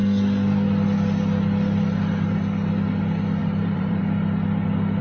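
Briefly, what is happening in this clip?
Microwave oven running on medium power.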